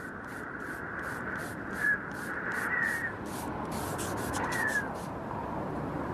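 Scratching strokes on paper, about three a second, stopping around five seconds in. Short high chirps sound over them, the loudest about two seconds in.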